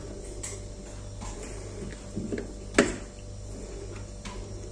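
A few soft clicks and taps of carrot slices being set down by hand in an earthenware tagine, the loudest about three seconds in.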